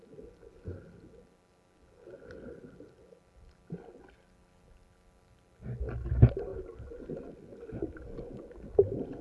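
Muffled underwater sound picked up by an action camera in a waterproof housing while a snorkeler swims: soft swishes of water and movement, growing louder and busier with low rumbling and a few sharp knocks about five and a half seconds in. A faint steady hum runs underneath.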